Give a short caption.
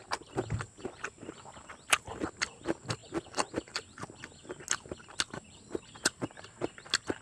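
Close-up eating sounds from a person chewing a mouthful of rice and crab curry eaten by hand.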